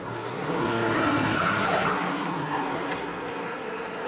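A car coming up fast alongside, its engine running and tyres squealing. The sound builds over the first second, is loudest about one to two seconds in, and eases off after about three seconds.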